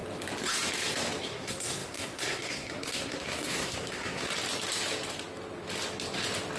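Thin clear plastic produce bag crinkling and rustling in irregular bursts as it is cut and pulled open by hand, with the loudest crackles about a second in and again around five seconds.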